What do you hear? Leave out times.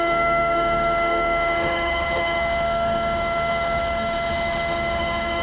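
Steady hum of several fixed pitches over an even high hiss, unchanging throughout.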